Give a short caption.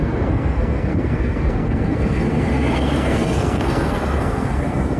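Steady rumble of road and wind noise from a vehicle driving along a highway.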